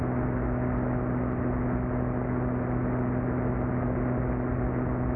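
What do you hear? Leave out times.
Steady drone of the Adam A500's twin piston engines and propellers in flight, a low hum of constant pitch over a noisy rush.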